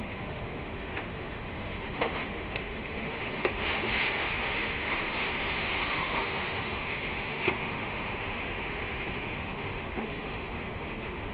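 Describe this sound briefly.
Fat sizzling in a hot nonstick frying pan, with scattered sharp pops and clicks.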